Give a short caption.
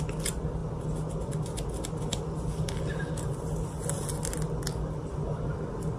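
A fine-tooth plastic comb scraping across a dry, dandruff-flaked scalp between braids, in a run of quick, faint scratches.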